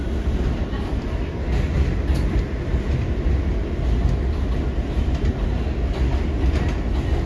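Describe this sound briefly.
New York City Subway R179 cars of an A train rolling past, a steady heavy rumble with wheels clacking over rail joints.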